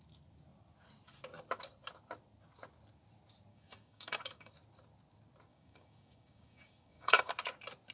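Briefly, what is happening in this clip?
Pliers and small engine parts clicking and clanking while a hose and its clamp on a PCV valve are worked.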